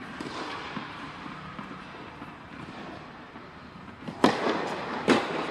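Tennis racket striking the ball twice, just under a second apart, each a sharp pop echoing in a large indoor court hall: a serve and then the return from across the court.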